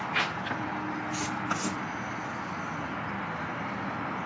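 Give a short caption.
A spice shaker being shaken over salmon fillets: scattered light clicks and rattles.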